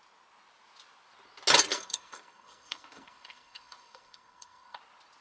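Small clicks and metal taps from a screwdriver working on a drinking-water tap fitting in a kitchen worktop, with one louder clatter of several quick knocks about one and a half seconds in.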